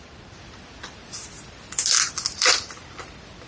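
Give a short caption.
Thin paper wrapper on a new smartphone rustling and crinkling as hands peel it off. It comes in bursts.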